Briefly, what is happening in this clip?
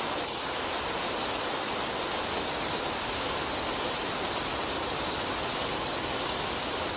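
Rain falling steadily, an even hiss that stays the same throughout.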